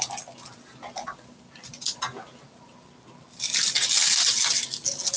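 A dry, papery shed snake skin crinkling and rustling as it is handled and stretched out. There are scattered crackles and one sharp click about one and a half seconds in, then a louder spell of crinkling from about three and a half seconds in.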